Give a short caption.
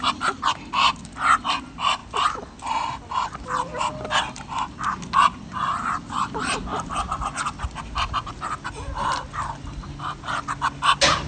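Hens pecking sunflower seeds from a bare hand and off brick paving.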